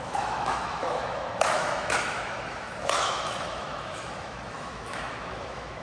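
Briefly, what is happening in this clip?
Pickleball rally.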